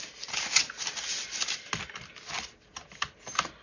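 Paper banknotes and a paper cash envelope being handled: irregular rustles and crinkles of paper money.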